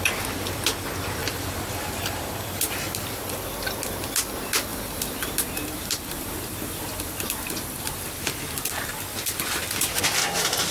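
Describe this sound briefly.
Spoon clinking against a bowl while soup is eaten: irregular sharp clicks, sometimes several close together, scattered through the whole stretch.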